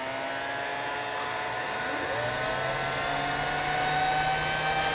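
Sanyo Denki San Ace 48 V high-RPM cooling fan spinning up: its whine of several stacked tones keeps rising slowly in pitch and grows steadily louder as the temperature controller raises the fan speed, over a steady rush of air.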